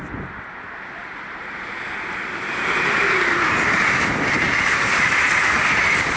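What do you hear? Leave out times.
Sapsan (Siemens Velaro RUS) high-speed electric train passing at speed.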